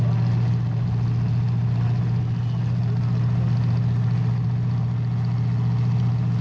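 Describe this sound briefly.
Demolition derby car engines idling together in a loud, steady low drone.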